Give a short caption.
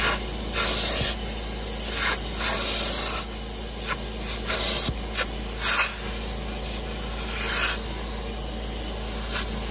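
Carpet extractor running steadily as its clear upholstery hand tool sprays cleaning solution and sucks it back out of a cloth car seat. The tool's hiss and rasp are broken by repeated short strokes as it is dragged across the fabric.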